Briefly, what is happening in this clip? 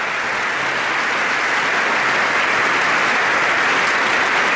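Concert-hall audience applauding.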